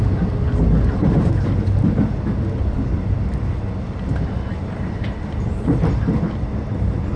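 Moving train heard from inside the carriage: a steady low rumble of wheels on the rails, with a few short knocks, the loudest about five and a half seconds in.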